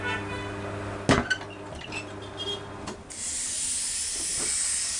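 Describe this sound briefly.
Metal tools clinking and knocking over a low steady hum.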